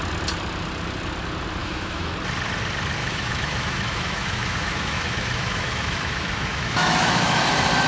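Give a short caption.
Diesel tractor engines running while tractors plough the field.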